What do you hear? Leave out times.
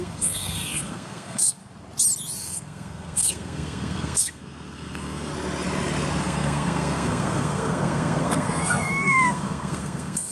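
Baby macaque crying.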